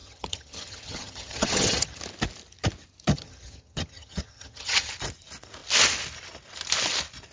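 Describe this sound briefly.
A small spade scraping and chopping into dry, crumbly soil: irregular gritty scrapes and crunches.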